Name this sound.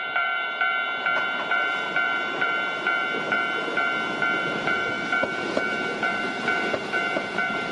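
tram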